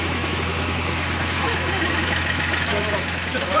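A diesel excavator engine running steadily under the talk of onlookers' voices, with one loud shout near the end.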